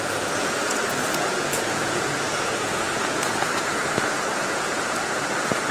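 Steady, even background hiss with a few faint ticks.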